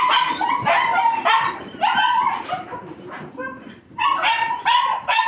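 A litter of puppies yipping and barking in many short, high-pitched, overlapping calls as they chase a flirt-pole lure in play. The calls thin out about two and a half seconds in, then a fresh round of yips starts about a second later.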